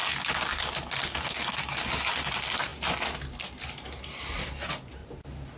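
Thin clear plastic bag crinkling and crackling as a clear plastic parts sprue is slid back into it by hand, a busy run of small irregular crackles that dies away near the end.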